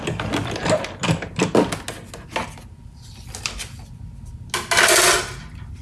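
A cut and emboss machine rolling a stack of cutting plates with a die through: a run of mechanical clicks and knocks for about two seconds, then a short scraping rush about five seconds in, the loudest sound, as the plates come through.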